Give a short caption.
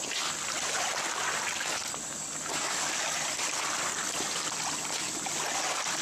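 Small waves lapping and splashing irregularly against the stones at a rocky lake shore.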